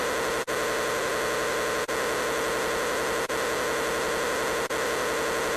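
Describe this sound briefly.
Huge numbers of overlapping copies of the 'I'm Peppa Pig' voice clip blended into a steady, noisy drone with no words left to make out.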